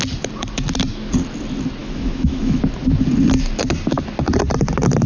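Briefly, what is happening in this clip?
Long fingernails scratching and picking at a strip of tape stuck on a foam-covered microphone, heard right at the mic as a dense, rapid run of scratches and crackles.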